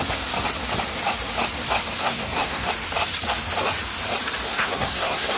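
High-pressure washer jet spraying water against a car's door panels and sill: a loud, steady hiss with a quick, irregular spatter as the jet sweeps over the metal.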